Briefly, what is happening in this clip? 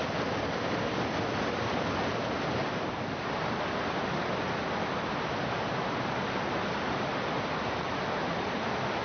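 Mountain stream rushing and cascading over boulders: a loud, steady white-water roar, its tone shifting slightly a couple of times.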